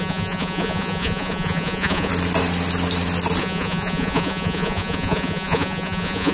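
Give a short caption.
Patti samosas deep-frying in hot oil.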